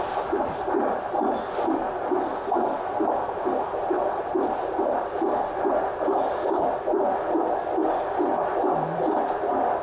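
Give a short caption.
Unborn baby's heartbeat picked up by a handheld fetal Doppler and played through its speaker.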